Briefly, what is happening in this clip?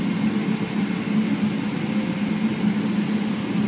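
Steady cabin hum inside a Boeing 777-300ER while it taxis, its GE90-115B engines at idle.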